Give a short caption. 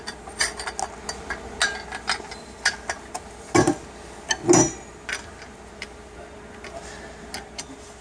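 Handling noises from fitting a bolt and knob through telescoping basketball pole sections.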